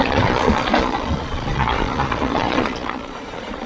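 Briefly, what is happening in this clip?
Mountain bike descending a rocky singletrack: tyres running over dirt and rock with frequent knocks and rattles from the bike, and the rear hub's ratchet clicking while coasting.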